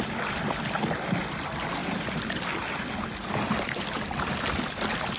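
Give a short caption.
River water sloshing and splashing as people wade through it, with a few sharp clicks, the loudest late on.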